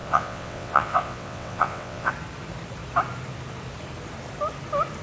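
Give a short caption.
Turkey calling.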